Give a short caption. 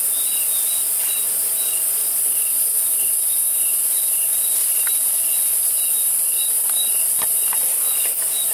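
Night insect chorus: a steady high-pitched shrill.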